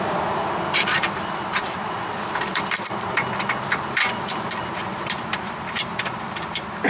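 A few sharp metal clicks and taps from a bolt and hand tools being worked against the steering rack's mounting bracket. The loudest click comes about three and a half seconds in. A steady high trill of crickets runs underneath.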